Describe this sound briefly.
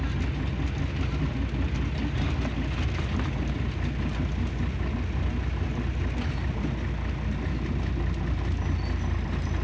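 Scania CN113CLB city bus heard from inside the passenger cabin: its diesel engine runs with a steady low drone, mixed with road noise and scattered light rattles.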